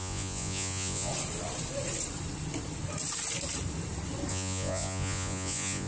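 Soaked rice tipped into a pot of boiling water, splashing and hissing in short bursts, the biggest about two and a half seconds in. There is a sharp clink just at the start. A bird coos faintly in the background a few times.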